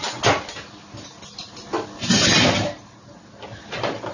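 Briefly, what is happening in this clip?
Metal cookware and utensils clattering: a run of knocks and clinks.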